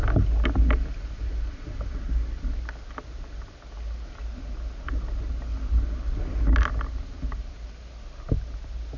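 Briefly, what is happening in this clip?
Underwater sound picked up by a submerged camera: a steady low water rumble.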